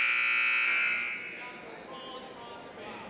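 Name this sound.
buzzer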